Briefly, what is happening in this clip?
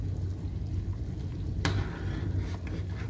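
Chilli-garlic dipping sauce boiling in a stainless steel pot, bubbling and crackling steadily while a metal spoon stirs it, as it is simmered down to thicken.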